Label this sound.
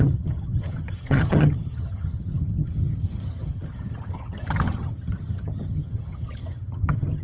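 water splashing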